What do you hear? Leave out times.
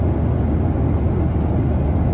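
Steady cabin noise of a Boeing 737-900ER in flight: the deep, even rumble of its CFM56-7B turbofans and airflow past the fuselage, unchanging throughout.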